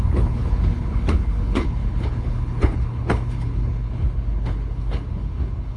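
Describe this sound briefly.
Class 170 Turbostar diesel multiple unit passing close. Its underfloor diesel engines give a loud, steady hum that grows as the train nears.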